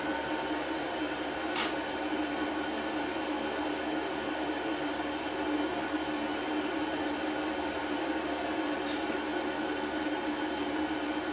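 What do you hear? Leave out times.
Fiber laser machine running as it cuts shapes into thin brass sheet.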